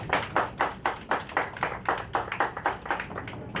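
Hand clapping in a quick, even rhythm, about five claps a second, stopping just before the end: a short round of applause.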